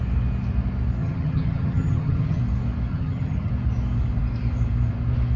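A steady low mechanical hum, like a distant engine or motor, with a few faint high bird chirps scattered over it.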